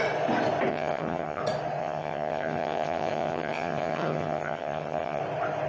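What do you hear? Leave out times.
Steel ladle stirring a thick bean and spice mixture in an aluminium pressure cooker, scraping and knocking against the pot's sides and rim in irregular clinks. A steady low hum runs underneath.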